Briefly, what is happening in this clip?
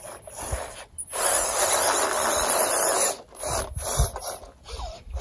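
Scale RC crawler (FMS FJ45 Land Cruiser) with its electric motor and gears whirring in uneven bursts as it crawls up and over a loose dirt mound. A faint high whine runs under the motor noise, with low rumbles now and then.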